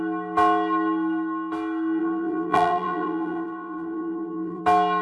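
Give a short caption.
A large bronze church bell swinging in its timber bell frame.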